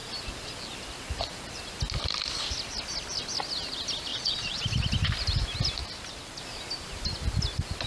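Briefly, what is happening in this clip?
Many birds singing together in a dense chorus.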